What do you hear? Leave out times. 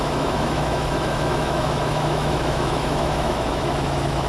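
Diamond HK36 Super Dimona motor glider's Rotax four-cylinder engine and propeller running steadily.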